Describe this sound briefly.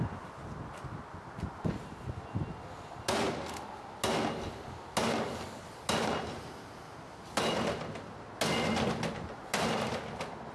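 Baseball bat striking a Glasdon C-Thru 180 Trio recycling bin over and over in a durability test.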